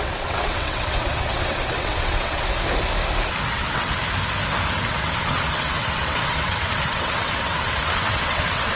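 Large fountain's many jets spraying and splashing into the basin, a steady rushing hiss with a low rumble underneath.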